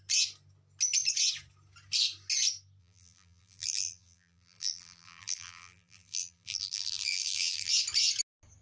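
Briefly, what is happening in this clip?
Caged parrots, ringneck parakeets and lovebirds, chirping and squawking in short sharp bursts.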